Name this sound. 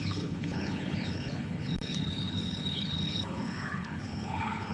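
insect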